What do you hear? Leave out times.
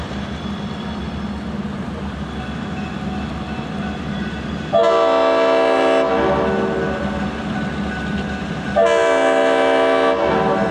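Leslie RS-5T five-chime air horn on GP11 locomotive 2003 blowing the grade-crossing signal: two long blasts, a short one.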